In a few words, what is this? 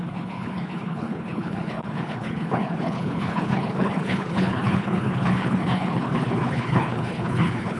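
fire truck engine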